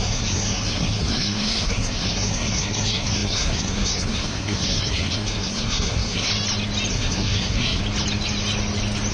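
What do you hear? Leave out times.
A flock of caged finches, Gouldian and zebra finches among them, chirping constantly with many short, high, overlapping calls.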